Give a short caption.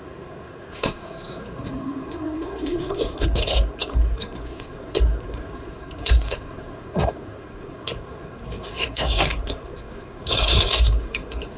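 Rusty steel parts of an SVT-40 rifle being handled and taken apart by hand: scattered small metallic clicks and clinks, with a few sharper knocks spread through.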